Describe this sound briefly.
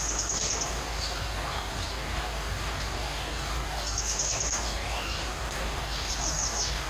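Wild birds calling over a steady hiss.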